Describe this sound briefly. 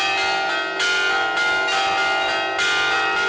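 Several Greek Orthodox church bells hanging fixed in a belfry, rung by ropes pulled on their clappers. They ring a continuous rapid peal.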